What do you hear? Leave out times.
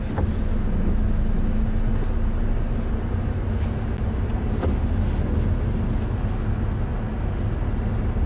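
Car cabin noise while driving: a steady low engine and road rumble with a faint steady hum.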